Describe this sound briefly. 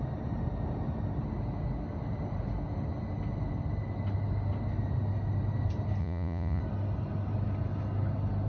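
Heathrow Express electric train running, heard from inside the passenger carriage.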